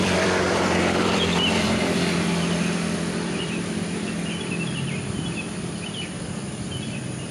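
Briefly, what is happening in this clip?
Birds chirping throughout.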